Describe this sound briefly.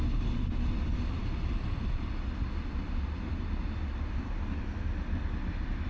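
Locomotive-hauled passenger train departing, its coaches rolling past with a steady low rumble and irregular wheel clicks over the rail joints.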